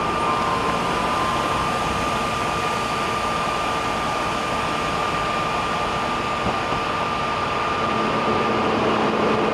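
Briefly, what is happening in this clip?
Steady mechanical noise of heavy vehicle engines and freeway traffic.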